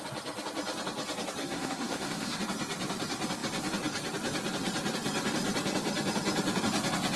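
Battery-powered toy train running on plastic track: a small electric motor whirring, with the wheels ticking rapidly over the track. It grows louder as the train approaches.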